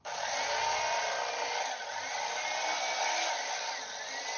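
Electric fillet knife switching on about a quarter second in and running steadily, its reciprocating serrated blades cutting into a jack behind the head. The motor's pitch dips briefly a couple of times.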